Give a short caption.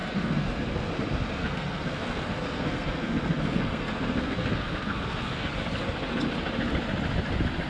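A boat engine running steadily, with wind buffeting the microphone.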